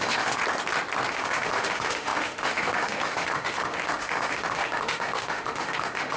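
A small group of people applauding, a dense run of hand claps that starts suddenly.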